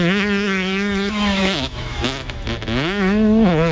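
The 125cc two-stroke single-cylinder engine of a 2005 Honda CR125 motocross bike running at high revs. Its pitch drops with a gear shift about two seconds in, climbs back up past three seconds, and dips again near the end.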